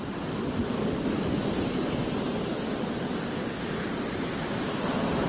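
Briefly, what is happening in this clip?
Sea surf breaking on a beach.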